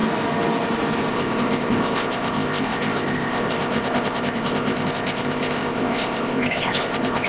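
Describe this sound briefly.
Steady machine hum with a constant hiss, a motor running in the shop.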